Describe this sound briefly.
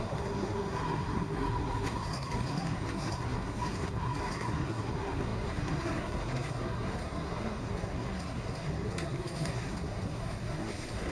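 Interior noise of a Scania OmniCity articulated bus on the move: a steady engine and road rumble, with a drivetrain whine that slowly rises and falls in pitch as the bus speeds up and slows. Scattered clicks and rattles from the bus body and fittings.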